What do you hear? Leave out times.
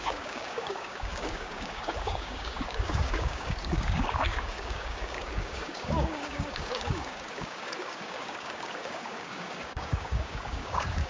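Flowing water of a limestone spring creek, rippling close by, with low rumbles that come and go and occasional light splashes and knocks.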